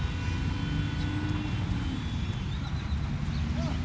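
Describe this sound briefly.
Steady low engine rumble with a slowly wavering hum, as of distant motor traffic.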